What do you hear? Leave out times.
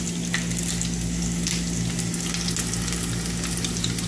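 Breaded chicken cutlets shallow-frying in hot oil in a pan: a steady sizzle with scattered crackles and pops. A steady low hum runs underneath.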